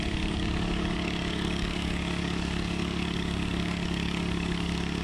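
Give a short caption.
Modified pulling garden tractor's engine running loud and steady under load as it drags a weight-transfer sled, its pitch holding nearly even.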